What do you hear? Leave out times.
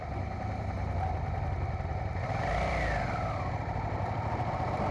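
Motorcycle engine running while riding in town traffic, its pitch rising several times as it accelerates.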